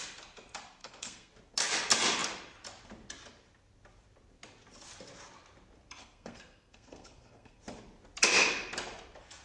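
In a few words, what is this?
printer panel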